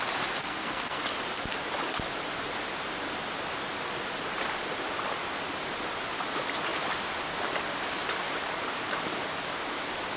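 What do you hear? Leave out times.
Shallow stream running steadily over pebbles, with short bursts of splashing as a dog wades and paws through the water.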